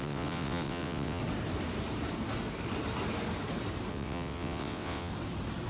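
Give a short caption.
Kintetsu electric commuter train pulling out along the platform.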